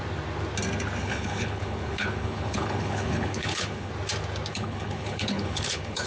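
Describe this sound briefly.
Aluminium cooking pot being handled on a gas stove.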